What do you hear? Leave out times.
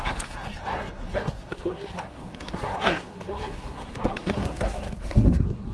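Two Great Danes play-wrestling on grass: scuffling, heavy paw thuds, and their grunts and breathing close by.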